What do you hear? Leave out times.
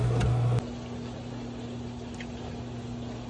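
Water running from a kitchen tap into a stainless steel sink while a trout is cleaned: a steady low hum under a rushing hiss.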